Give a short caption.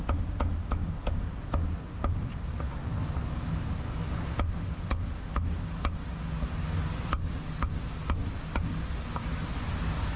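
Cleaver chopping cooked pork offal and roast pork on a thick round wooden chopping block.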